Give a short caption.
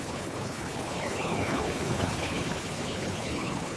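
Sea waves washing in a steady rush.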